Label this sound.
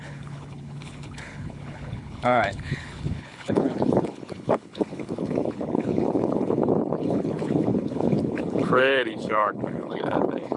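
wind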